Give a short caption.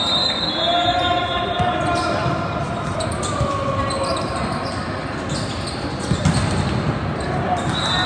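Indoor volleyball in a large sports hall: many players and spectators calling out and chattering, with balls being struck and bouncing on the court.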